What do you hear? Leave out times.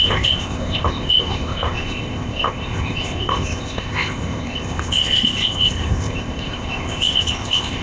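A Belgian Malinois and a man playing on a tiled floor: scattered taps, clicks and scuffs of paws and shoes, with birds chirping high and repeatedly over a low rumble of wind.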